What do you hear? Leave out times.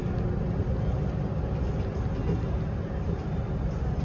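City bus heard from inside the passenger cabin while under way: a steady low rumble of engine and road noise, with a faint hum or whine above it that comes and goes.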